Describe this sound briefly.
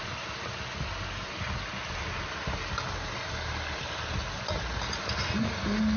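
Beef ribs sizzling steadily as they brown in a metal pot. A metal fork turning them clicks a few times against the meat and the pot.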